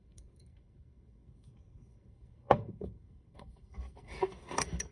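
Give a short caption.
Brass parts of an SVEA No.100 stove being handled.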